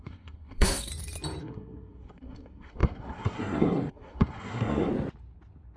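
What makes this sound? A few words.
basketball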